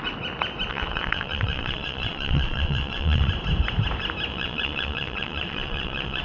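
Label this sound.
animal call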